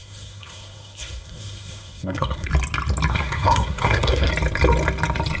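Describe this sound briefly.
Short-grain rice being washed in a rice cooker's inner pot.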